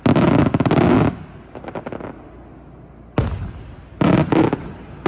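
Aerial fireworks bursting overhead: a dense run of rapid crackling reports in the first second or so, a faint crackle after it, then a sharp bang about three and a half seconds in followed by several more bursts.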